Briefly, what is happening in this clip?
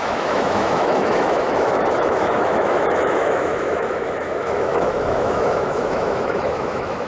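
Ocean surf.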